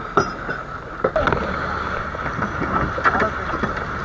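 Trawl fishing boat under way, its engine running with a steady drone, broken by three sharp knocks of gear on the wooden deck, the loudest about one and a half seconds in.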